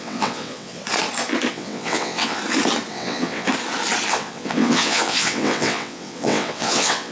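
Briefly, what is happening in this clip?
A spoon stirring thick frosting and powdered sugar in a bowl: irregular scraping and tapping against the bowl.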